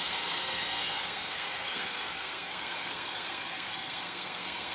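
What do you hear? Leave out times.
Homemade band sawmill running, its blade sawing through a teak slab with a steady hiss.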